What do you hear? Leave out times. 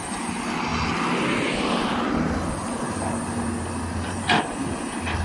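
Caterpillar 320D hydraulic excavator's diesel engine running, its low drone rising and falling with load as the arm and bucket work.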